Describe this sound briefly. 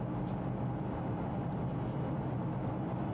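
Steady cabin noise of a Boeing 737-500 in its climb: a constant rumble and hiss from the CFM56 jet engines and airflow, heard from a window seat beside the engine, with no change in level.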